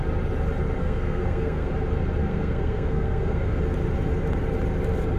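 Engine of a multi-axle heavy-haul transporter running steadily as it creeps along under a huge steel pipe section: a low, even rumble with a steady hum.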